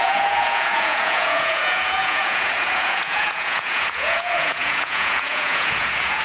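Theatre audience applauding steadily after an acceptance speech, the clapping fading out near the end.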